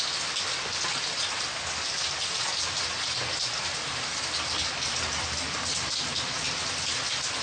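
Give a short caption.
Steady rain falling on standing water and wet ground: an even patter of drops with many small sharp ticks.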